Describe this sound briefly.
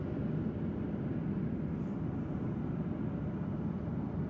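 Boeing 737-800 passenger cabin noise in flight: a steady, deep rush of airflow and the drone of its CFM56-7B engines, unchanging throughout.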